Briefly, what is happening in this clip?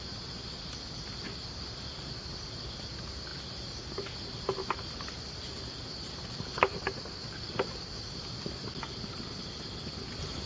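Insects, such as crickets, chirring steadily at one high pitch.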